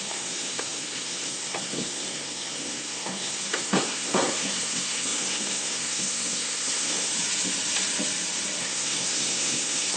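Chopped onion frying in hot oil in a nonstick pot: a steady sizzle with a wooden spoon stirring and scraping through it, the sizzle growing a little louder partway through. Two sharp knocks about four seconds in.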